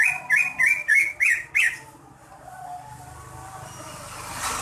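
A caged cucak ijo (green leafbird, Chloropsis) gives a loud run of repeated sharp call notes, about three a second, that stops about two seconds in. A passing vehicle's hiss then swells near the end.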